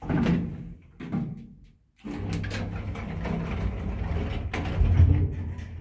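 Old Marvi passenger lift: a few knocks and clatter, then from about two seconds in a steady low electric hum as the lift runs, with a louder low surge about five seconds in.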